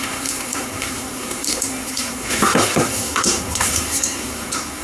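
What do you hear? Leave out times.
Flat-blade screwdriver prying and scraping at the glued seam between the plastic diffuser dome and base of a Feit Electric LED bulb: scattered small clicks and scrapes of the blade on plastic.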